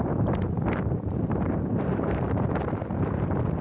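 Wind buffeting a phone microphone in a moving open vehicle, a loud, rough, steady rumble with scattered crackles, with the vehicle running underneath.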